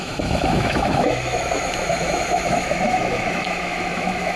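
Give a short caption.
Underwater bubbling from a scuba diver's regulator exhaust.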